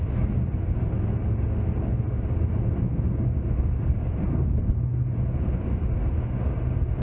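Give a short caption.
Car cabin noise picked up by a dashboard camera while driving: a steady low road-and-engine rumble, with the engine hum shifting slightly in pitch a few times.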